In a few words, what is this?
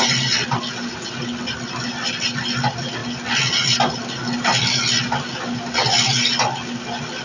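dough roller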